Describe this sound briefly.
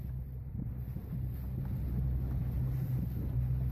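Outboard motor of an inflatable boat running at a steady low speed, with wind buffeting the microphone and water noise.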